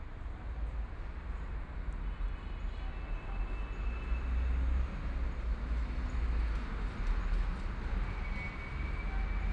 Kongjiang Road, Yangpu District - walking on the road
Walking on the street, various shops walking between residents, Traffic Sound, Binaural recording, Zoom H6+ Soundman OKM II